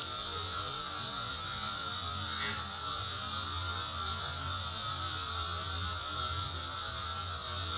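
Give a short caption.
Steady, unchanging low hum under an even high hiss.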